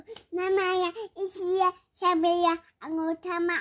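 A toddler singing in about four short phrases of high, held notes, with brief pauses between them.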